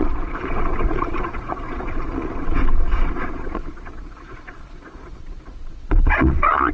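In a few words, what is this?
kayak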